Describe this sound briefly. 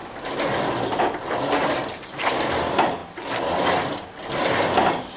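Large bronze church bell hung 'en rétrograde', being swung up by hand.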